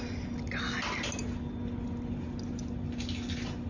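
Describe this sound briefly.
A glass bowl of tea being handled.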